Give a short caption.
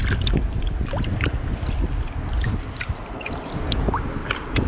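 Wind buffeting the microphone in a heavy low rumble, with water sloshing and many scattered small clicks and knocks.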